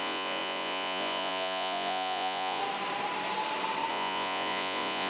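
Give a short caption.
Shenzhen Metro Line 4 CSR Nanjing Puzhen metro train pulling in and slowing to a stop at the platform. Its electric drive gives a steady high whine.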